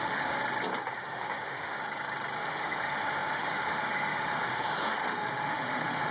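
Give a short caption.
Kubota L3400 tractor's diesel engine running steadily, with a steady high whine over the engine note.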